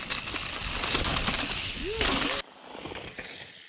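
A mountain bike's tyres rolling fast over a dirt and leaf trail while carving a corner, with wind rumble and knocks and rattles from the bike over the ground. The noise stops abruptly about two-thirds of the way through.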